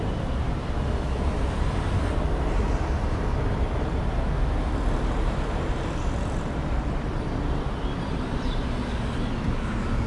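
Steady road traffic noise from a jammed multi-lane city street: a low rumble of car, bus and motorbike engines idling and creeping forward. A droning engine note comes in near the end.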